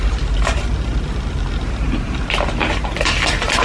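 A toffee and whole-nut chocolate bar being bitten, chewed and handled close to the microphone: a few faint clicks at first, then a quick run of sharp, crackly clicks from about two and a half seconds in.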